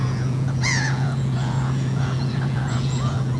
Léry, France - Seagulls
Seagulls are discussing on the pond, early morning.
Lery, France